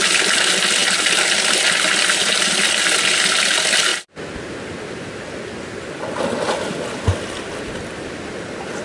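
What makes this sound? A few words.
stream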